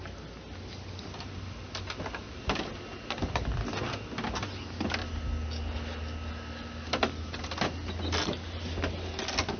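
Horror film soundtrack playing faintly in the background: a low steady drone that fades out about eight seconds in, a few held high tones in the middle, and scattered clicks and knocks.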